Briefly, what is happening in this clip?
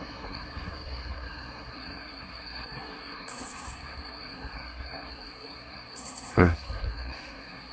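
Crickets trilling steadily, a thin high-pitched chorus over a low outdoor rumble.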